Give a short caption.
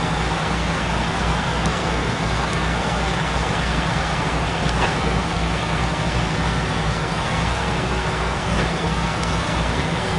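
Steady low engine drone that holds the same pitch and level throughout, over a constant wash of noise.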